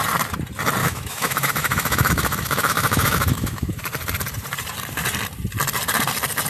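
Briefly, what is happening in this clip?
Remote-controlled plow robot driving and pushing snow. Its drive runs with a rough, fast rattle as the steel blade and chained wheels scrape over the snowy pavement. The noise breaks off briefly a few times as it stops and starts.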